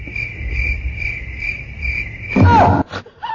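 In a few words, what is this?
cricket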